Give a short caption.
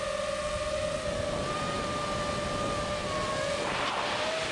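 Multirotor drone's electric motors and propellers whining at a steady pitch, picked up by the onboard camera.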